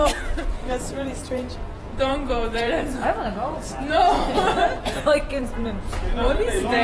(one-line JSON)
{"title": "Via Dolorosa, Jeruzalem, Israël - Poison", "date": "2014-01-27 14:07:00", "description": "Coughing Tourists, inhaling poison while entering the church... (Recorded with ZOOM 4HN)", "latitude": "31.78", "longitude": "35.23", "altitude": "756", "timezone": "Asia/Hebron"}